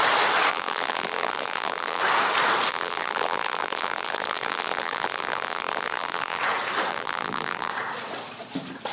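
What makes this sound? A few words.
applause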